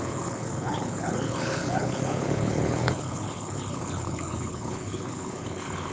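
Insects trilling steadily at a high pitch over a low rumble, with one sharp click about halfway through.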